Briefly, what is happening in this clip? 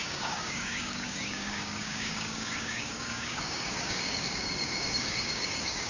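Crows cawing.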